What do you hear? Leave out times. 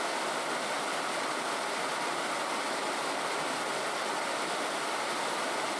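Steady rushing of flowing stream water, an even noise with no breaks and no other events.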